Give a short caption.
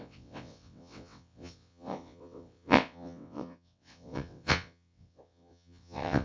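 Irregular clicks and knocks of metal parts being handled as a new gas strut is fitted to an ottoman bed's steel lift mechanism.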